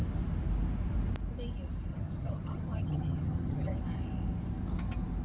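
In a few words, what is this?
car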